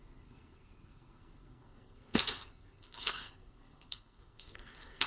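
Handling noise: after a quiet start, two short rustles about two and three seconds in, then a few sharp clicks near the end.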